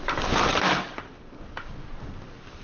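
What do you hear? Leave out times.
Bare-fist punches landing on a makiwara, a straw-wrapped wooden striking post.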